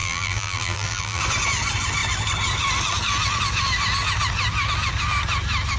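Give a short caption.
Scale RC pickup truck driving over dirt, with a steady low hum from its drivetrain.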